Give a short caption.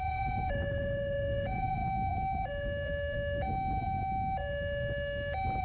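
Railway level-crossing warning signal sounding its alternating two-tone chime, high and low notes taking turns.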